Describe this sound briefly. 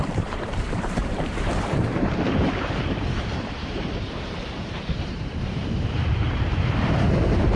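Seawater splashing and rushing past a board-mounted camera as a surfboard moves through the water and rides a wave, with wind buffeting the microphone.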